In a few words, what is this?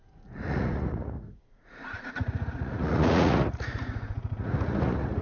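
motorcycle engine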